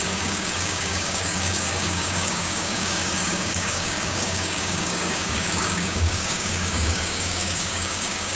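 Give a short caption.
Steady rush of running water, like a tap left on, over a low hum.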